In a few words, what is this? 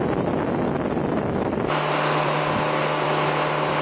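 motorboat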